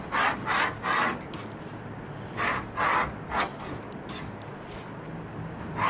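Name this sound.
knife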